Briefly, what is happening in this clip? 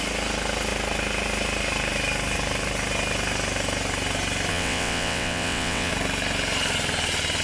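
Walk-behind floor saw running, its engine going steadily while the blade cuts into the asphalt road surface.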